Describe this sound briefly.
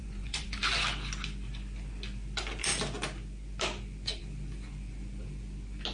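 LEGO plastic bricks clicking as they are handled and pressed together.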